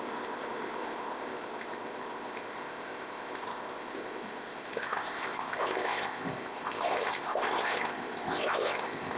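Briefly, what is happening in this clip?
Shallow seawater washing over sand and rocks at the shoreline.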